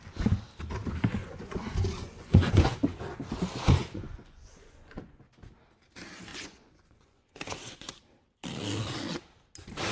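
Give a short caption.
Cardboard wheel box being cut and torn open.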